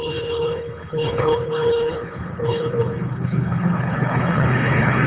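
Vehicle horn honking in three steady blasts, the first two longer and the last short, followed by a vehicle engine that grows louder.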